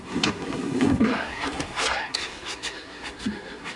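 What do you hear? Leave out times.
Handling noise while moving through a cramped boat locker: scattered knocks and rustling.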